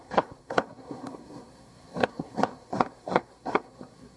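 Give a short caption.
Kitchen knife chopping vegetables on a wooden cutting board.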